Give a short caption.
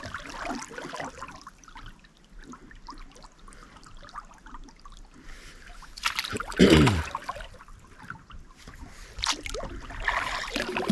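Kayak paddling: water splashing and dripping from the paddle blades with each stroke.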